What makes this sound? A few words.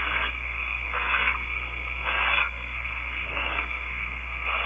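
barn owl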